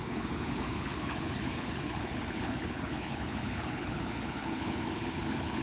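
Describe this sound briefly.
Diesel engines of JCB 3DX backhoe loaders running steadily under load while the machines dig with their backhoe arms.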